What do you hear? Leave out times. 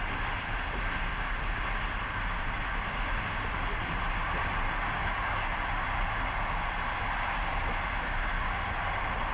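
Steady running noise of a moving passenger train, heard from inside the carriage: wheels rolling along the rails with an even, unbroken rush.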